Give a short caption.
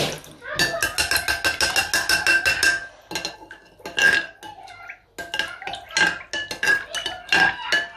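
Metal spoon stirring liquid jelly mix in a glass bowl, clinking and scraping against the glass with a soft slosh.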